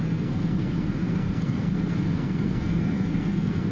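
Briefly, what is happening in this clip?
Steady low rumble of a Boeing 777's engines and rushing air, heard inside the passenger cabin as the airliner climbs after takeoff.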